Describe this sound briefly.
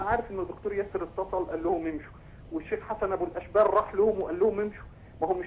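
Speech only: a man talking over a telephone line into a live broadcast, with short pauses.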